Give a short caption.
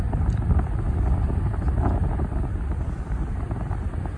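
Wind buffeting the phone's microphone as it travels quickly through the air, a steady low rumble, with the running of the vehicle carrying it underneath.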